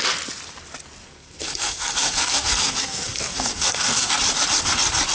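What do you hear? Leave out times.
Hand saw with a red handle cutting through a dead branch, with fast, even back-and-forth strokes of the blade through dry wood.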